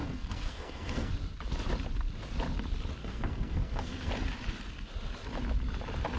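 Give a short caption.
Mountain bike riding down a dirt trail: heavy wind noise rumbling on the microphone, tyres on the dirt, and frequent knocks and rattles from the bike over bumps.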